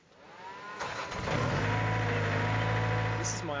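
Aquatic weed harvester's engine coming up to speed over the first second and a half, then running with a steady deep hum.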